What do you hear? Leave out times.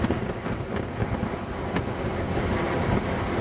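Honda Gold Wing motorcycle at road speed: a steady engine drone mixed with wind and road noise.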